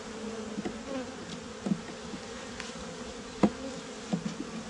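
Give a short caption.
Honeybee colony buzzing in an open hive: a steady, many-voiced hum. It is broken now and then by short, soft ticks and taps.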